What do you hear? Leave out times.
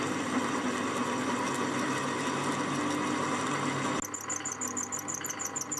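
Electric drill running as a bit cuts through a threaded metal plug.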